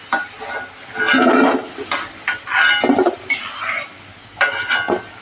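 Steel perforated skimmer scraping and clinking against a steel kadai while fried potato wedges are scooped out of the oil: several irregular metallic clatters, some briefly ringing, the loudest about a second in.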